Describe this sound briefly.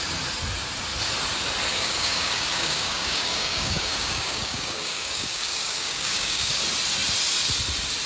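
Steady hiss of steam from the cylinder drain cocks of NSW C38-class steam locomotive 3801 as it pulls slowly away, with scattered low thumps through the hiss.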